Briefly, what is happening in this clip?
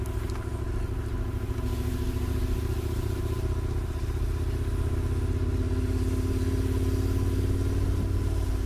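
Steady rumble of wind and road noise picked up by a camera on a racing bicycle's handlebars as it rides in a pack on wet pavement, with tyre hiss and drivetrain whir.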